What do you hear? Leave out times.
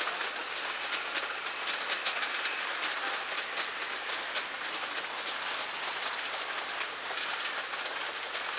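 Metre-gauge steam tank locomotive working a train, a steady mix of exhaust and steam hiss with the running noise of wheels and carriages on the track.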